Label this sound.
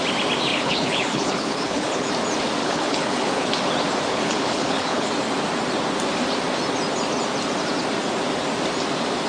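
ambience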